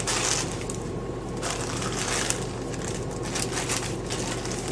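Wet hands rubbing and smoothing wet plaster of Paris bandage over a foot cast: a series of soft rubbing strokes, with a steady low hum underneath.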